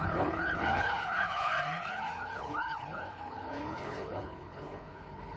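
Police siren yelping in fast rising-and-falling cycles over tyre squeal and engine noise from cars drifting.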